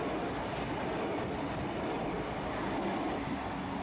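A Trenitalia Minuetto diesel multiple unit passing close by, loud and steady: its wheels running on the rails over the noise of its diesel engines.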